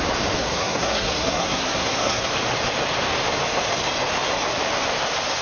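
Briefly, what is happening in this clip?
Enclosed autorack freight cars rolling past at close range: a steady rumble of steel wheels on rail.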